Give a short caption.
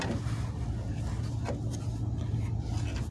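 Metal hand tools being handled.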